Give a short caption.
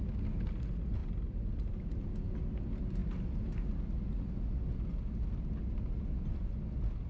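Steady low rumble inside the cabin of an Airbus A320 taxiing to the runway, its jet engines at low taxi thrust, with a faint steady hum over it.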